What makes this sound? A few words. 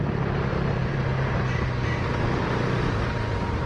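motorcycle engine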